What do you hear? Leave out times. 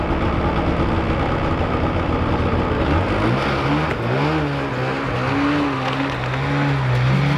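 A motor vehicle engine idling steadily.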